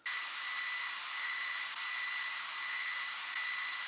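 FM radio static from an LG GS155a cell phone's loudspeaker, the radio set to 87.5 MHz: a loud steady hiss that switches on abruptly a quarter second in, with a thin high tone running through it.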